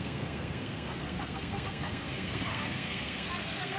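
Steady wind rush and road noise from riding a motor scooter in traffic, with the scooter's engine running underneath. Faint voices come through in the middle.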